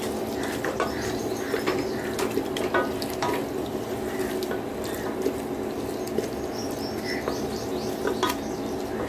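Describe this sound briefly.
Wooden spoon stirring and scraping onion-tomato masala as it fries in an aluminium pressure cooker, with the spoon knocking sharply against the pot now and then.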